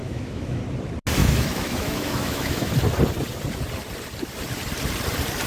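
Outdoor street ambience with a low rumble until a cut about a second in. After the cut, a large public fountain's water jets splash steadily into its stone basin, a continuous rushing hiss, with occasional gusts of wind buffeting the microphone.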